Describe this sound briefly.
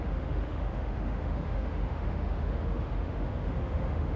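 Steady low rumble of the Algonova chemical/oil tanker's engine and machinery as the ship passes close by.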